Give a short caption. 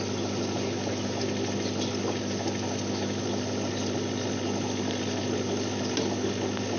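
Aquarium pump running: a steady low hum under continuous bubbling and trickling water, with a few faint clicks.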